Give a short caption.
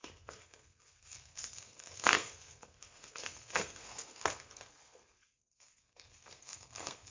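Plastic bubble wrap crinkling and rustling in irregular bursts as small cosmetic jars are unwrapped from it by hand.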